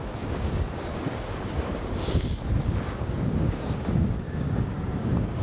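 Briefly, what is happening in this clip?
Wind buffeting the microphone: a steady, loud rushing rumble.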